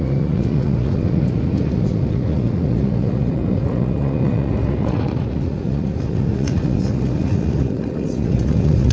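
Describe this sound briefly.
Airbus A320-214's CFM56-5B jet engines at takeoff power, heard from an over-wing cabin seat during the takeoff roll.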